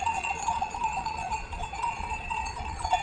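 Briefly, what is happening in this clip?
Many small livestock bells clanking continuously, as from a herd of goats or sheep on the move.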